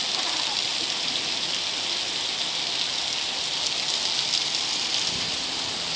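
Heavy rain falling steadily as an even hiss, with muddy floodwater running down the street.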